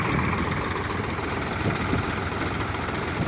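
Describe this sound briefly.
Swaraj 735 FE tractor's three-cylinder diesel engine running steadily, the tractor bogged down in mud.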